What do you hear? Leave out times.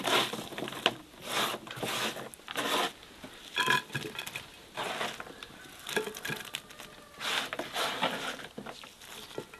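Fresh sliced salad vegetables (red onion, cucumber, tomato, pepper) being handled by hand and dropped onto a ceramic platter: irregular soft rustling and moist crinkling, one handful after another.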